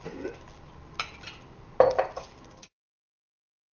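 Metal tongs clinking against a stoneware fermenting crock and a glass jar as sauerkraut is lifted out, with the sharpest clink about two seconds in. The sound then cuts off suddenly into dead silence just before three seconds.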